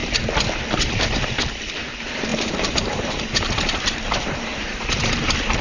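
Mountain bike riding a dirt singletrack: wind rumbling on the microphone and tyres rolling over dirt and leaves, with frequent sharp clicks and rattles from the bike over bumps.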